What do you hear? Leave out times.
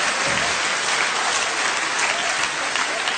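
Studio audience applauding after a joke.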